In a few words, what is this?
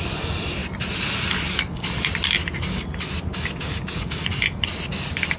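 spray paint can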